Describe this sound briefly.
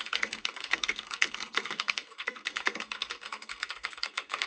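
Fast multi-key typing on a WASD V2 mechanical keyboard with Cherry MX Blue switches and ABS keycaps on a metal backplate: a dense, continuous run of clicky keystrokes.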